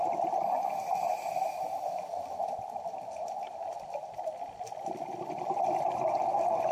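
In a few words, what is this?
diver bubbles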